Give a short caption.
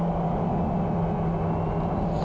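Motorcycle engine running at a steady note while riding, over a constant rush of wind and road noise.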